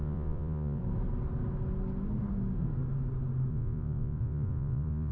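Chevrolet Cruze 1.4 turbo four-cylinder engine, heard from inside the cabin through an aftermarket exhaust with downpipe and only the intermediate muffler left. It pulls with a gently rising pitch, then about two and a half seconds in drops to a lower steady drone, as on a gear upshift.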